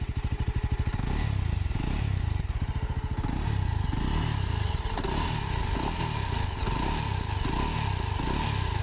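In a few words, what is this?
motorcycle engine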